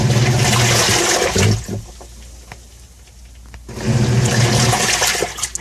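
Small portable washing machine running its wash cycle in two bursts of about two seconds each, with a pause between: a low motor hum mixed with water churning in the tub.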